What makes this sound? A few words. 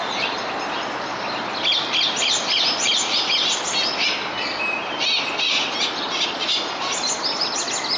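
bird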